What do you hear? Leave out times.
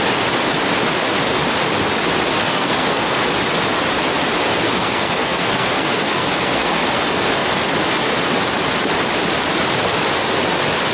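Mountain river rushing: a loud, steady, unbroken sound of flowing water.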